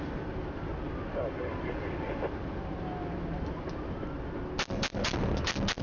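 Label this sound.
police siren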